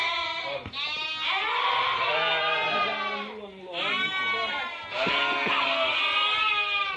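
Sheep bleating loudly in a crowded pen: four or five long, wavering calls, one after another with hardly a gap.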